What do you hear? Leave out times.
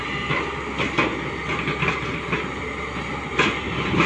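Hyundai 245LR long-reach excavator working, its engine and hydraulics giving a steady drone with several whining tones.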